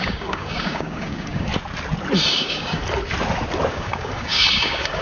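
Shallow lagoon water sloshing and splashing close around a camera held at the surface, with wind on the microphone. There are two louder splashes, about two and a half and five seconds in.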